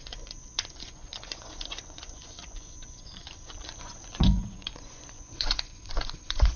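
Light plastic clicks and taps from a chainsaw air-filter half and a plastic gasoline bottle being handled while the filter is rinsed in clean gasoline, with a heavier knock a little under four and a half seconds in and another about six and a half seconds in.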